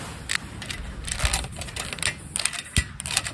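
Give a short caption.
Ferrocerium fire-steel rod struck with a scraper over a fire-starter cube in a small folding metal stove: a series of sharp scraping strikes.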